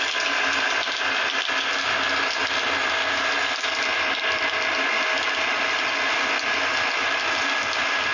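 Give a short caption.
Metal meat grinder running steadily as it crushes jelly candies, its auger and gearing giving a continuous rattling mechanical noise with a steady high whine.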